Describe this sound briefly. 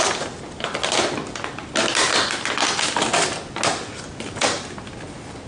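A large sheet of Kami origami paper being folded, creased and flattened by hand.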